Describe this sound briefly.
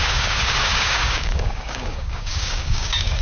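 Dry bean pods and chaff rustling and crackling as they are shaken and tossed in a round woven winnowing sieve. This is hand winnowing of threshed beans, the beans settling while the chaff lifts away. It comes in several long bouts of shaking with short pauses between them.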